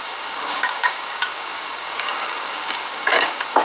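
A few light clicks and taps from a K-Line toy steam locomotive being handled, then a short cluster of louder knocks about three seconds in as it is set down on the shelf.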